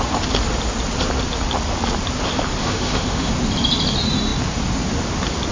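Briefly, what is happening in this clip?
Footsteps on a woodland path covered in leaf litter, giving irregular clicks and snaps, over a steady low rumble of wind on the camera's microphone.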